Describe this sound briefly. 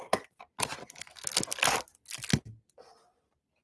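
Cardboard and plastic packaging of a trading-card hanger box being torn open and crinkled by hand, in two long stretches of crackling tearing with shorter bursts between.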